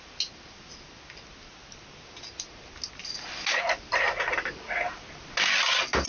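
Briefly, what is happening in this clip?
A small plastic toy monster truck and its plastic key launcher being handled on a wooden tabletop.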